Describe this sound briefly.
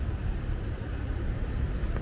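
Steady city street traffic noise, a continuous low rumble of cars and motorbikes.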